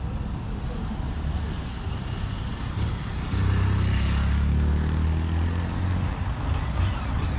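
Street traffic with a heavy motor vehicle's engine running close by, swelling to its loudest about halfway through and easing off near the end, over a steady traffic rumble.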